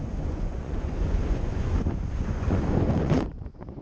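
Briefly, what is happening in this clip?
Wind rushing over an action camera's microphone from the airflow of paraglider flight.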